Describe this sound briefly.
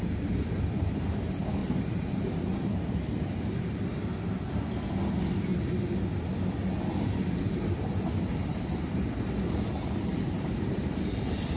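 Flatcars loaded with armored vehicles rolling past on a freight train: a steady low rumble of steel wheels on rail.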